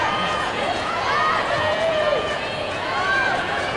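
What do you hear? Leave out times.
Arena crowd noise at a wheelchair basketball game: many overlapping voices chattering and calling at once, fairly steady in level.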